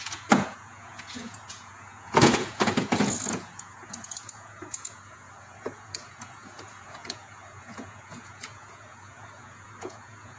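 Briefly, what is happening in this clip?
Scattered plastic clicks, taps and knocks from a circuit board and its wire connectors being handled and fitted into a plastic air cooler housing.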